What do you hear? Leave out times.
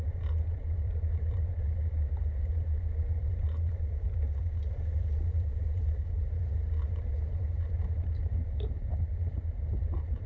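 Steady low rumble of wind and road noise on the microphone of a camera riding along on a bicycle, with occasional faint clicks and rattles.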